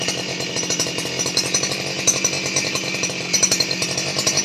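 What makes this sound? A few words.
brush cutter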